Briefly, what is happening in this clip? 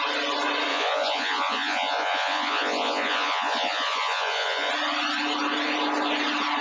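Steady drone of a heavy machine's diesel engine, the tracked excavator working a lift, with a humming tone that drops out for a moment several times. The whole sound has a sweeping, warbling quality and no deep bass.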